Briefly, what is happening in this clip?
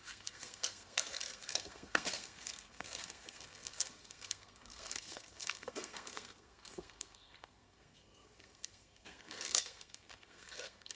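Crinkling and rustling of plastic and thin foam-and-tissue wrapping as a quilted leather handbag is handled and unwrapped, coming and going with quiet pauses, with a few sharper clicks of its metal turn-lock clasp.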